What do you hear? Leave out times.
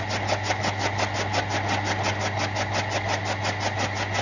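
Electric toka machine (chaff cutter), driven by a 2.5 hp electric motor through a belt and large bladed flywheel, running steadily and chopping green fodder, with a steady hum under a fast regular chopping beat.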